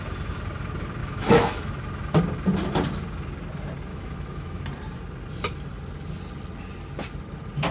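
Kitchen clatter as skewers of marinated chicken are handled and lowered into a tandoor oven: a few short sharp knocks and clinks, the loudest about one and a half seconds in, over a steady low hum.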